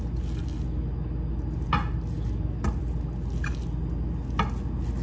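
Hands scooping soft fresh chhena (cheese curd) off a ceramic platter, with four light taps against the plate about a second apart, over a steady low room hum.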